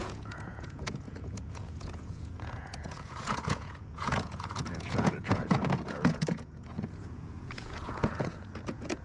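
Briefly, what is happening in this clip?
Plastic tackle box and lure trays being rummaged through.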